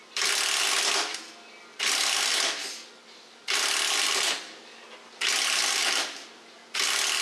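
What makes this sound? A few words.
impact wrench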